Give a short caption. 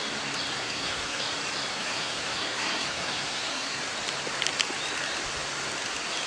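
Steady outdoor ambience: an even hiss like rain or running water, with faint high-pitched tones and a few light clicks.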